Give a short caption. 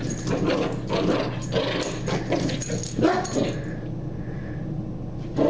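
A small dog making short vocal noises as it plays, in two spells.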